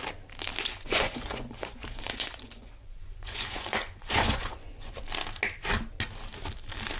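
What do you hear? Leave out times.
Hands pressing, squeezing and pulling apart a lump of white fluffy slime, which crackles and tears with many sharp pops.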